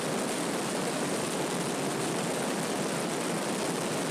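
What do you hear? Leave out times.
Piper PA-32's six-cylinder engine and propeller at full takeoff power, mixed with wind rushing over an outside-mounted camera. The result is a loud, steady, even roar through the takeoff roll and climb.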